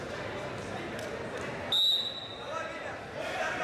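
A referee's whistle, one short shrill blast about halfway through, restarting the wrestling bout. Crowd murmur and voices fill the large hall around it.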